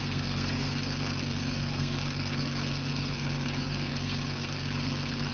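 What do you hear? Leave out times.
Steady low electrical hum.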